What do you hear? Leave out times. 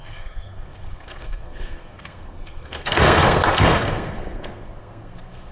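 Foosball table being played: scattered clicks and knocks from the rods and ball.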